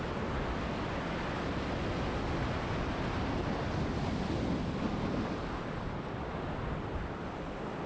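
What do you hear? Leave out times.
Sea surf washing and breaking steadily against an exposed Atlantic shore, with some wind on the microphone.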